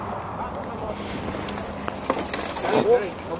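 Indistinct talk of several people in the background over a steady wash of wind and highway traffic noise, with a few small clicks.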